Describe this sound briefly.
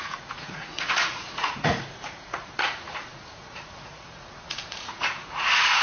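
Scattered light clicks and taps of small objects and tools being handled on a workbench.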